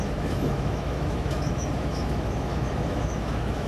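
TEMU2000 Puyuma tilting-train cars rolling past close by, hauled as unpowered stock: a steady low rumble of wheels on the rails.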